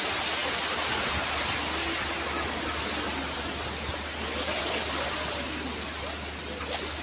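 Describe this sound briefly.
Sea surf washing on the shore.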